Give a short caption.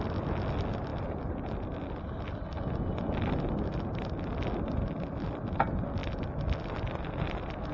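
Wind buffeting the microphone over tyre and road noise while riding a bicycle.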